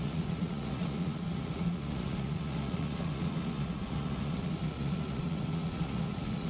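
Helicopter in flight heard from inside the cabin: a steady drone of rotor and engine with a constant high-pitched whine above it.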